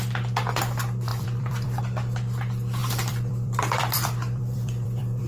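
Metal snap hooks and carabiners on a climbing saddle clicking and clinking as a chainsaw is handled against them, in a few quick clicks near the start and another cluster about three and a half seconds in. A steady low hum runs underneath.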